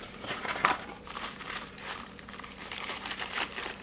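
Brown packing paper being unwrapped and crumpled in the hands, with a small plastic bag crinkling; irregular rustling with sharper crackles near the start and about a second in.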